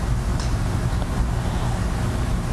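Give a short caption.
Steady low rumbling noise with a few faint clicks over it.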